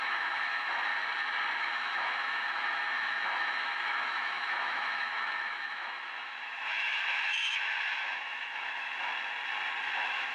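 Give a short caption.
O-gauge model train running on three-rail track: a steady clatter and rattle of wheels and running gear.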